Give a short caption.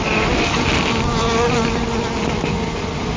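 Honey bees from an opened five-frame nucleus hive buzzing in a steady hum around a brood frame held up out of the box.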